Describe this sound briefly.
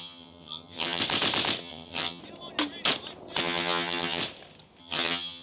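Automatic gunfire, loud and close.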